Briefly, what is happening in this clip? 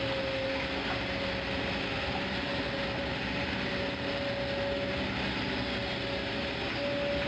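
Kobelco SK200 excavator's diesel engine running as the machine swings and digs.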